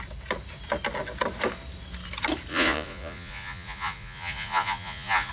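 Hard plastic parts of a 2010 Honda Odyssey fuel pump module clicking, knocking and rattling as they are handled and fitted together by hand, with a few louder knocks.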